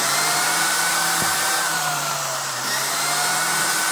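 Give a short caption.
Handheld electric power tool running on wood.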